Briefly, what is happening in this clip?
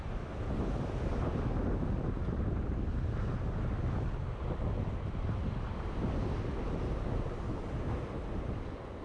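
Wind buffeting the microphone over the steady wash of ocean swell breaking on the rocks.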